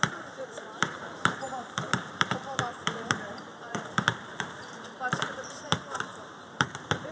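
Basketballs bouncing on a court floor: many sharp, irregular bounces, several a second and overlapping, as players dribble during practice, with voices faint behind them.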